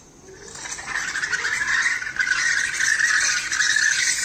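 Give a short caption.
A sharp click.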